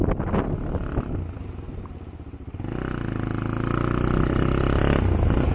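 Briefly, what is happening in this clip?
Motorcycle engine running during a ride, with wind on the microphone.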